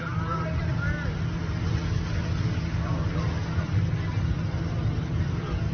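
A steady low rumble throughout, with faint, indistinct voices in the background.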